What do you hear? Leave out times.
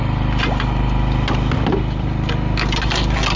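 A small engine running steadily.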